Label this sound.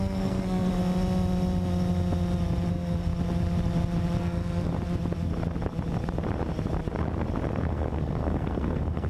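drone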